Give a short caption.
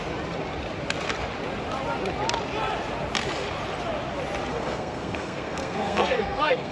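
Ice hockey heard from rinkside seats: the steady murmur of an arena crowd, broken by frequent sharp clacks of sticks on the puck and the puck hitting the boards. Scattered fan voices rise here and there.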